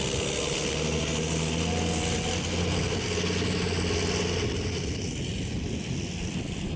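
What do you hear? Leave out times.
John Deere 6820 tractor with a straight-pipe exhaust, its six-cylinder diesel running steadily under load as it pulls a trailer across a field.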